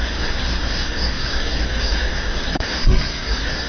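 A cricket chirping in a high, even pulse, about four pulses a second, with a short pause around the middle. A single thump about three seconds in is the loudest sound.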